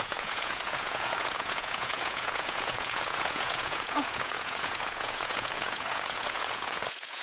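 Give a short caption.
Steady rain pattering on a tent, a dense hiss of many small drop ticks.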